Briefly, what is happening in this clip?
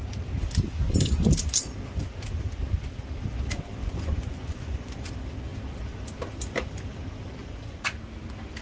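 Kitchen clatter: metal utensils clinking and knocking against pots, pans and dishes during cooking.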